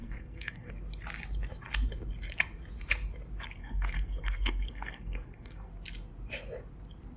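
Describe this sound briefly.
Close-miked chewing and wet mouth sounds of a person eating spaghetti in a creamy sauce, with many sharp little clicks throughout.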